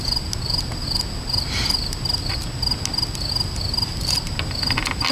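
Crickets chirping in a steady, regular rhythm, with small clicks of spherical neodymium magnet balls knocking together in a chain as it is handled, and a cluster of louder magnet clicks near the end.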